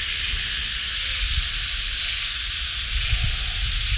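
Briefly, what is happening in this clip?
Cicadas singing in a constant, steady, high-pitched drone.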